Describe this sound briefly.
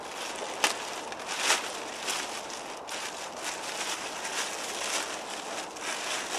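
Clear plastic packaging bag crinkling and rustling as a pair of neoprene chest waders is handled and pulled out of it.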